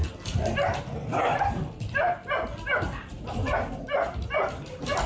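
Several dogs barking and yipping at one another while they play, a steady run of short barks about two a second.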